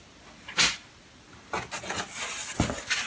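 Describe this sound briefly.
Paper manual and paper target being handled and put aside: faint rustling and sliding of paper.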